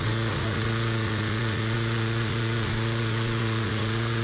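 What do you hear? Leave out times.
Petrol-engined inflator fan running steadily, blowing air into a hot-air balloon envelope during cold inflation.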